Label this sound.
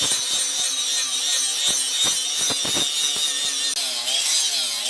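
angle grinder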